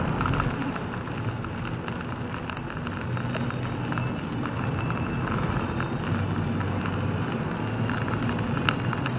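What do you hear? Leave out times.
Heavy rain falling on a car's windscreen and roof, heard from inside the cabin, over a steady low hum of the car and its tyres on the wet road.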